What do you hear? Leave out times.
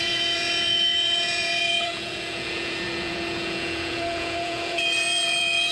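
CNC router spindle running at a steady high whine while its thin bit cuts a profile through a softwood board, the cutting tone shifting slightly as the bit moves along the path.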